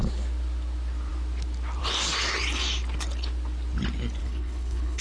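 Close-miked mouth sounds of a man biting into and eating a piece of sauced fried chicken, with a short noisy slurp-like burst about midway and a few small wet clicks. A single sharp thump comes just under half a second in, and a steady low hum runs underneath.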